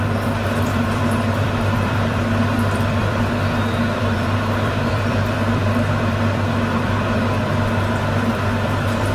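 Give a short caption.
Battered rice balls deep-frying in hot oil in a pan, a steady sizzle and bubbling over a steady low hum.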